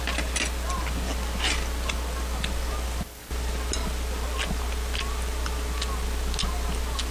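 Eating at close range: scattered small clicks of chewing and mouth smacks while rice and fish cakes are eaten, over a steady low hum.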